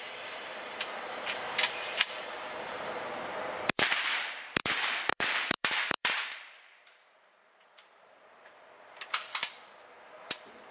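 Gunshots at an indoor shooting range: a fast string of about five loud rifle shots a little past the middle, with a few fainter shots early on and near the end, and the recording briefly cutting out on the loudest ones.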